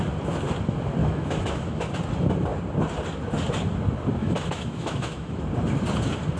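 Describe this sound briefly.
Railway carriage running along the track: a steady rumble and rattle of the wheels on the rails, with frequent clacks as the wheels cross the rail joints.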